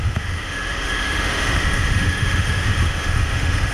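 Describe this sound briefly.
Jump aircraft's engine and wind rushing past its open door at altitude, loud and steady.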